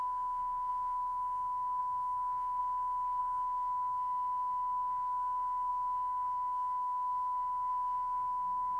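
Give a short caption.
A TV station's off-air test tone: one steady, unwavering beep sent with the colour bars.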